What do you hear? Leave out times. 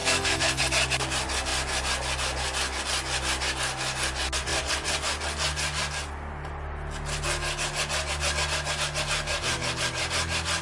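Raw peeled potato rubbed back and forth on a hand grater.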